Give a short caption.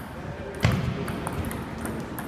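Table tennis ball clicking against paddles and the table in play, about ten sharp ticks at an uneven pace.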